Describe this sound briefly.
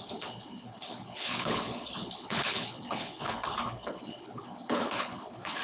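Kitchen tap running into a sink while plastic kitchenware is washed, with several sharp knocks as the plastic colander and basin are handled against the sink.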